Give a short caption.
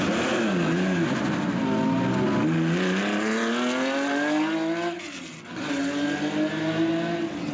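Race car engines, several cars in turn, accelerating hard up through the gears: the engine note climbs steeply in each gear and drops back at every upshift, over and over.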